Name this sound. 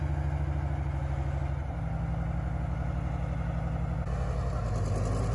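tank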